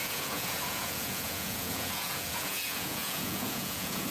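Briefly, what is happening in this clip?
High-pressure jet cleaner spraying water in a steady hissing stream over a motorcycle, with a steady hum underneath.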